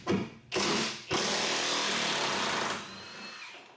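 Milwaukee cordless impact wrench hammering on a seized seat-mounting bolt, one that a breaker bar had not budged. It fires two short bursts, then a long burst of about a second and a half, then runs quieter and fades out near the end.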